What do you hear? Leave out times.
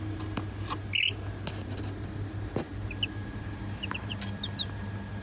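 Half-grown chicks peeping and clucking softly in short bursts while pecking at food in a plastic feeder, with scattered sharp pecking taps.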